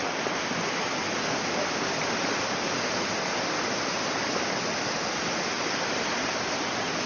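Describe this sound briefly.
Fast mountain river rushing over rocks in whitewater: a steady rush of water.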